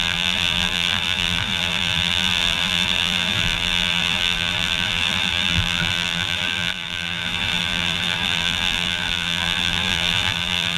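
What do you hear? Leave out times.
Motorcycle engine running on the move, with wind rushing over the rider-mounted camera.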